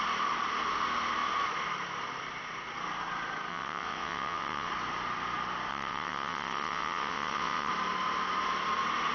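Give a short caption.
Go-kart engine running hard, its pitch rising and falling as the kart accelerates and slows, with short drops in level a few times.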